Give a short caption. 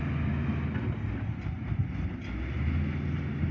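Crawler bulldozer's diesel engine running steadily, with a few short knocks over it.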